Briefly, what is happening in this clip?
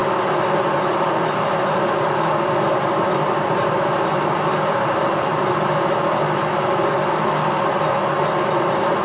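Edgwick lathe running under power on a thread-cutting pass.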